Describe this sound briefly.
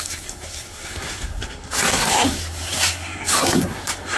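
Hand tools knocking and clinking on hard building materials during pipe and cement work: a string of irregular sharp knocks.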